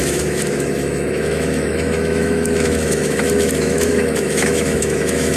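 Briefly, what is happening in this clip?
Toyota Land Cruiser 76 engine running steadily while driving on a rough dirt track, heard from inside the cab.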